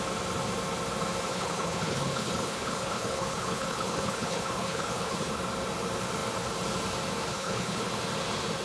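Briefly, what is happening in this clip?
Giddings & Lewis G60T CNC horizontal boring mill running, a steady mechanical hum with several constant tones over a hiss.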